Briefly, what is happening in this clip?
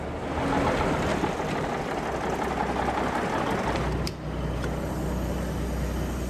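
Old red truck's engine running just after starting, puffing exhaust smoke.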